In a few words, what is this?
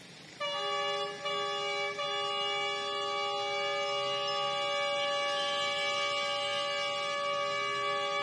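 locomotive horn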